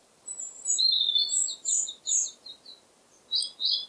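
Songbird chirping and twittering faintly: quick high-pitched chirps and short trills in two bursts, the first beginning about half a second in and the second near the end.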